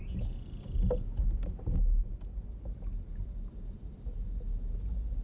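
A few knocks on a plastic fishing kayak, the loudest about two seconds in, over water and wind noise on the microphone. A brief, faint high-pitched whine sounds near the start.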